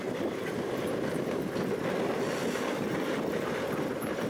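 Dog sled moving over groomed snow behind a husky team: a steady rushing scrape from the runners on the snow.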